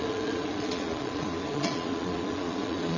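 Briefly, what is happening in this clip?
Steady hum of held tones from the stage sound system, with the band not playing.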